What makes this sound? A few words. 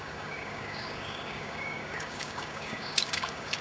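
fish splash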